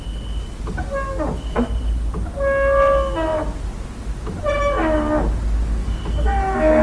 Mladinska, Maribor, Slovenia - late night creaky lullaby for cricket/10
cricket outside, exercising creaking with wooden doors inside
17 August 2012